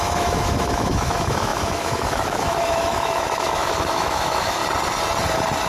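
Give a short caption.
Razor E90 electric scooter's modified DC motor whining as the scooter accelerates.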